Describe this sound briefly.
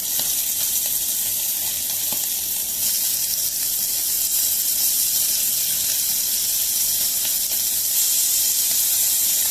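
Masala-coated anchovies shallow-frying in oil in a pan over a medium flame, sizzling steadily while metal tongs turn them with occasional clicks.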